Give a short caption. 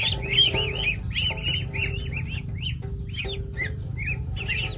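A crowd of ducklings peeping.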